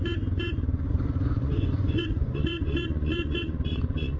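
Royal Enfield Himalayan's single-cylinder engine running under way, with a vehicle horn sounding in many quick short beeps over it, several a second.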